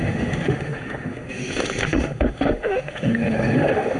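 Underwater bubbling and gurgling, most likely a scuba diver's exhaled bubbles rising past the camera housing. It builds to a burst of loud, irregular surges about halfway through.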